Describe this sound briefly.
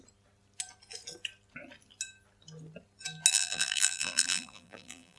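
Close-miked eating: a person chewing and sipping soup broth, with a metal spoon and chopsticks clicking and scraping against a porcelain bowl.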